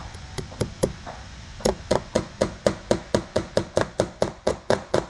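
A small hammer tapping a decorative upholstery nail through brass nailhead trim into a chair frame: a few light taps, then a steady run of about four taps a second.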